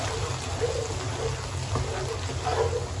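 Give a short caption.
Chili paste and fermented soybean paste sizzling in hot oil in a wok.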